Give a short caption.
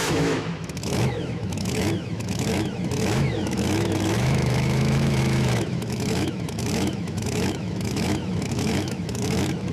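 Mini rod pulling tractor's supercharged V8 with open headers.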